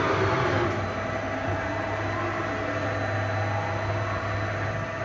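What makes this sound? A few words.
CNC machine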